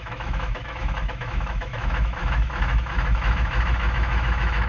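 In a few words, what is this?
car engine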